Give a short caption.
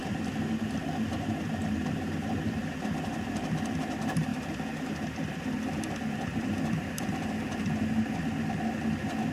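FDM 3D printer printing: its stepper motors buzz and whir steadily, shifting a little as the print head moves back and forth.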